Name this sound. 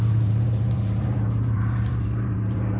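engine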